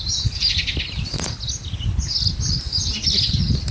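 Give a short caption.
Small birds chirping and chattering continuously, many short overlapping calls, over a low uneven rumble.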